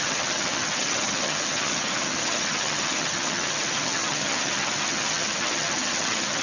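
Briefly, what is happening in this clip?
Steady loud rush of flowing water.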